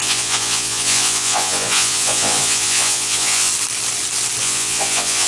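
Fried rice with vegetables and scrambled egg sizzling in a frying pan while a wooden spoon stirs and scrapes through it, with scattered clicks of the spoon against the pan.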